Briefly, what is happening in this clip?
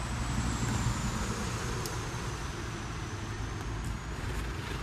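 Helicopter flying overhead.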